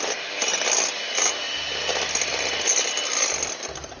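Electric hand mixer running, its beaters whisking eggs, egg yolks and sugar in a glass bowl; the sound dies away near the end.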